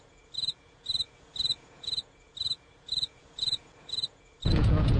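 A cricket chirping steadily, short high chirps at about two a second. Near the end a loud rush of wind buffeting the microphone cuts in.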